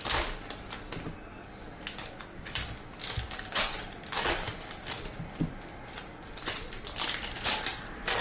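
Trading-card pack wrappers being torn open and stiff hockey cards handled and flipped against each other: an irregular run of sharp crinkles and clicks.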